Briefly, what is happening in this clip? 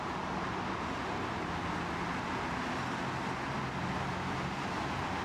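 TU7A narrow-gauge diesel locomotive running steadily as it approaches hauling a passenger train, its V12 diesel engine and rolling stock making a continuous rumble.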